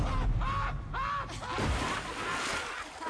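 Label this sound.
splash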